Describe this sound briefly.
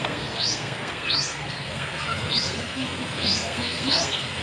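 A bird chirping outdoors.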